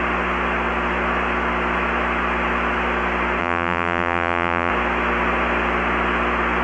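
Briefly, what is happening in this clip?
Steady hiss with a low hum from an open, narrow-band radio voice channel, keyed but with nobody talking.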